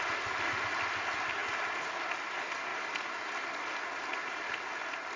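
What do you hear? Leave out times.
Theatre audience applauding steadily at the close of a show.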